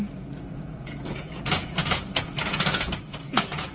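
Coins clicking and clattering in a coin pusher arcade machine as quarters are fed in and tumble among the tokens: a run of quick, sharp clicks that thickens about two and a half seconds in.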